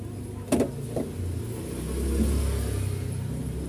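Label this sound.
vehicle engine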